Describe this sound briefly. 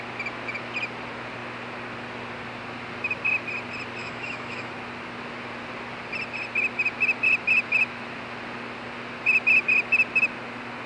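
Osprey calling.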